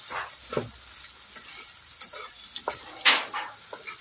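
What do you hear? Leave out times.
Diced carrots and onions frying in oil in a steel wok, with a steady sizzle. A wooden spatula stirs and scrapes them against the pan in irregular strokes throughout.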